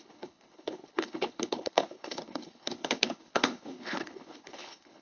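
Clear plastic compartment storage box being handled: its lid closed and the box lifted and moved, giving irregular plastic clicks and knocks.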